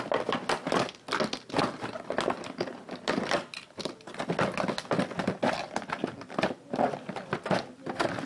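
Crinkly packaging being crumpled and pulled open by hand to get at a pack of small play beads, a dense run of irregular crackles throughout.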